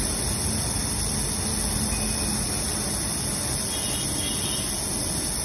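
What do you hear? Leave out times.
SABALON 420 mL aerosol hair spray can spraying continuously with its nozzle held down, a steady hiss.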